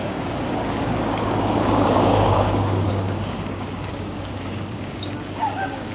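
A vehicle passing by, its noise swelling to a peak about two seconds in and then fading, over a steady low hum. A few short clicks near the end.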